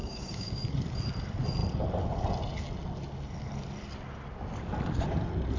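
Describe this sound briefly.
Wind buffeting the microphone in a rough low rumble.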